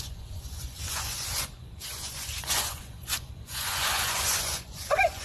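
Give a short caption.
Dry fallen leaves crunching and rustling underfoot in uneven bursts as a person moves about and steps away.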